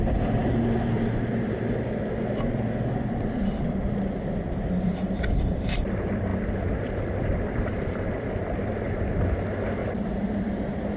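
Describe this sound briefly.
Bass boat's outboard motor running steadily underway, with the rush of water along the hull.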